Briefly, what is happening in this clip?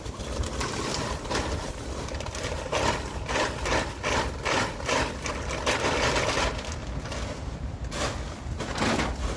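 Potting mix pouring out of a plastic bag of Sunshine Mix #4 onto a soil heap on a tarp, with the bag crinkling and crackling as it is tipped and shaken out.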